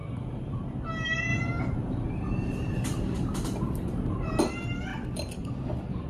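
A domestic cat meows: one drawn-out meow about a second in, then a shorter one about four and a half seconds in. With the second meow comes one sharp clink, the loudest sound, as a ceramic spoon knocks against a ceramic bowl.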